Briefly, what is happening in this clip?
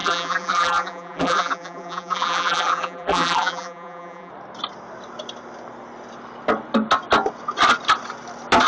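Burnt truck wreckage being picked up and shifted by a machine, giving irregular sharp cracks, crunches and scrapes of charred debris and metal, with an engine running steadily underneath.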